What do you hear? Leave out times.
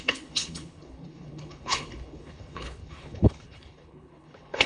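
Small clicks and knocks of an electrician's hands working plastic socket faceplates and wiring into the wall boxes.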